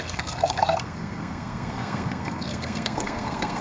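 Red wine being poured from a bottle into wine glasses: a faint trickle and splash of liquid filling the glass.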